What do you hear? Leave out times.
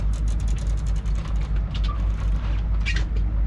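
Boat engine running, a steady low rumble, with scattered clicks and creaks from the heavy fishing tackle as a striped marlin is fought on the line.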